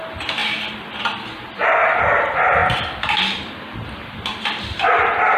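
A dog barking in two quick runs of barks, one about one and a half seconds in and another about four and a half seconds in.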